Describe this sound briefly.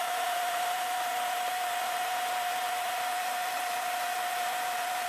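WEN 40-volt brushless battery chainsaw running at full speed with a steady high whine, its chain cutting through a hardwood log under the saw's own weight.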